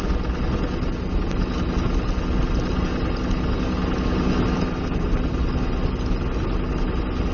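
Boat motor running steadily at cruising speed, an even drone that holds its pitch throughout.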